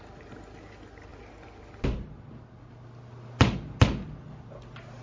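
Hammer blows fixing a metal shelf bracket to a wall: three sharp knocks, one about two seconds in and two in quick succession a second and a half later.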